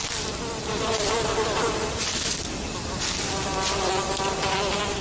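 Flies buzzing around a large dung pile, a droning hum that wavers in pitch, with a few faint clicks scattered through it.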